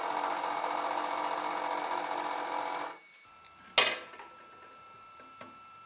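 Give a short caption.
Hydraulic press running with a steady mechanical hum as its ram squeezes pliers jaws onto a steel piece.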